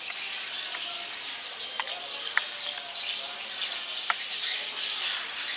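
Steady outdoor ambience among vegetation: an even hiss with a continuous high thin whine over it, broken by a few short clicks, two of them sharper, a little over two and a half seconds and about four and a half seconds in.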